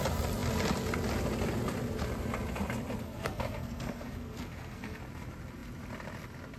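John Deere 5115M tractor's diesel engine running under load as its rear-mounted Baselier haulm topper flails potato stalks, with scattered sharp ticks over the steady engine note. The sound fades steadily as the tractor moves away.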